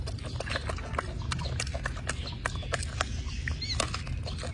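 Golden snub-nosed monkey chewing a piece of apple close up: irregular crisp crunching clicks, several a second, over a steady low rumble.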